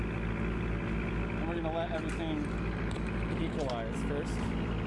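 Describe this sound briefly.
A research boat's engine running steadily, a low even drone with a constant pitch.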